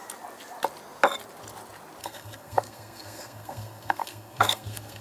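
Stone pestle crushing roasted coatecomates and green chiles in a clay grinding bowl: soft squishing with several sharp knocks of stone against clay. A low pulsing hum comes in about one and a half seconds in.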